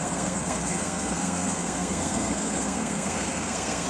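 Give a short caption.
Kubota AR90 combine harvester running steadily while cutting rice, its engine and its cutting and threshing machinery making a dense, even noise.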